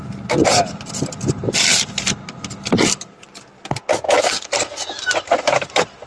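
A sheet of printer paper rustling and crackling as it is held to a dashboard air vent in the blowing air of a Mercedes truck's heater blower fan. A low hum from the running blower sits under it and drops away about two and a half seconds in.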